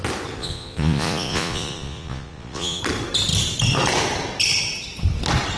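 Squash rally: the ball cracks off rackets and walls in a quick irregular series of sharp hits, with short high squeaks of court shoes on the wooden floor between them.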